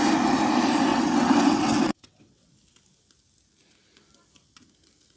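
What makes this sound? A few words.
butane torch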